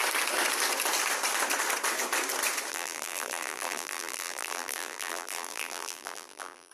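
Audience applauding. The clapping is dense at first, then thins out and fades away near the end.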